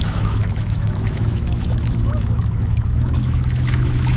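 Lake water splashing and sloshing as a swimmer moves through it and stands up, over a steady low drone.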